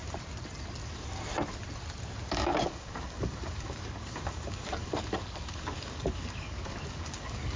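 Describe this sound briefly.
Kitchen knife knocking and tapping on a wooden cutting board as an eggplant is peeled and sliced into rounds: a few sharp knocks with lighter taps between.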